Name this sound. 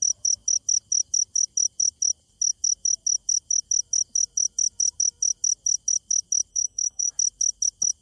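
cricket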